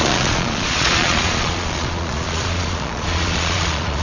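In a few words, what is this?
floor applicator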